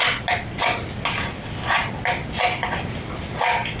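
A small filler knife scraping and tapping across a window board as it presses and smooths two-part body filler into a hole, about ten short, sharp strokes at uneven spacing. The filler is already starting to go tacky.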